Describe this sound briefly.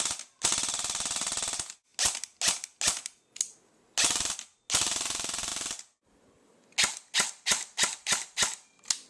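Airsoft electric guns, a KWA SR10 and an Echo1 Stag 15 M4, firing on an 8.4 V battery in a rate-of-fire test: quick single shots, short bursts and longer full-auto strings, the gearbox cycling with each shot.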